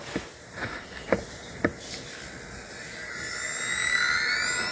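Three light taps, then the Facebook Messenger thumbs-up button held down: a rising tone that swells for about two seconds while the like grows, before it is sent.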